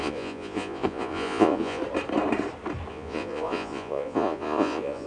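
Paper being handled: irregular rustling and crinkling with small clicks, under a faint background voice.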